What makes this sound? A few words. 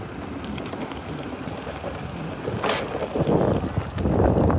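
wind noise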